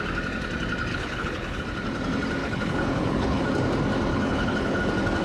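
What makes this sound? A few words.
garbage truck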